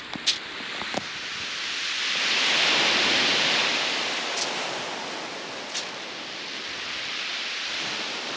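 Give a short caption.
Waves breaking on a shingle beach.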